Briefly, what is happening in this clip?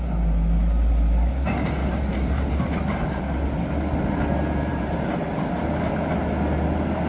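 Caterpillar 140M motor grader's diesel engine running steadily.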